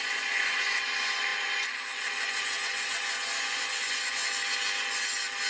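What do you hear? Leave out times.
Wood lathe spinning a karin (Chinese quince) blank while a hand-held turning chisel cuts it: a steady motor tone under the scraping of the cut.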